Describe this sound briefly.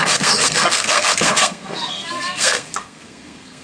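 A bare hacksaw blade sawing through the plastic case of a GS GTZ5S sealed maintenance-free motorcycle battery, cutting around the lid in quick back-and-forth strokes.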